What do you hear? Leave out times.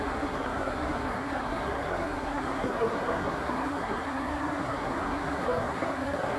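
Steady hiss with a constant low hum: open-microphone background noise during a silent stretch of a screen recording.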